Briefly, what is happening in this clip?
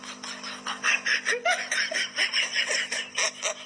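Laughter over a quick, continuous clinking rattle of a heavy iron chain dragged across a tiled floor.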